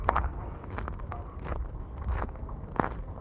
Mariánské Radčice, Tschechien - night walk
on my way back to Mariánské Radčice, night ambience with dogs (Sony PCM D50, Primo EM172)
Mariánské Radčice, Czechia